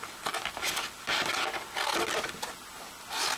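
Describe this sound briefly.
Scissors snipping through scored cardstock: a series of short, uneven cuts as the blades close on the card.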